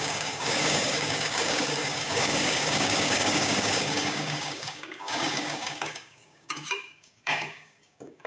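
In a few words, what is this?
sewing machine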